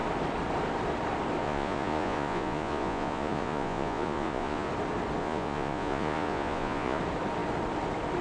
system for generating electrical power using flowing water in canals, rivers and the like water streams.
Captation : ZOOMH6